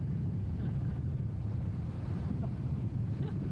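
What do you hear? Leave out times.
Steady low rumble of a vehicle driving down a winding road, road and wind noise.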